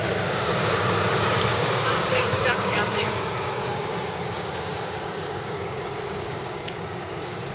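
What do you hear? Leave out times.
Car driving along, a steady engine and road noise heard from inside the cabin.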